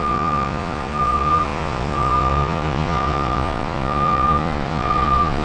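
Concrete mixer truck's back-up alarm beeping about once a second, the same single tone each time, over the low rumble of its engine.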